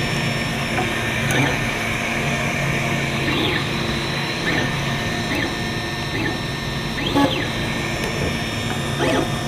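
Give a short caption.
Monoprice Select Mini 3D printer running a print.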